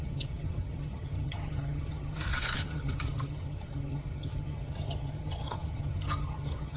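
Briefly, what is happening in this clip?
Close-up chewing and biting on crispy deep-fried crocodile head.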